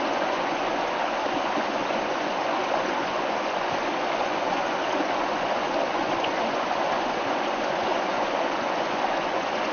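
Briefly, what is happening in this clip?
Steady rush of stream water flowing over riffles.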